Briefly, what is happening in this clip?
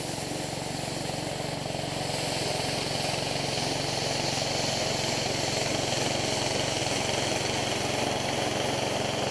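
Honda 5.5 hp single-cylinder engine of a 48-inch Sweepster walk-behind sweeper running steadily on a test run after a drive-belt replacement.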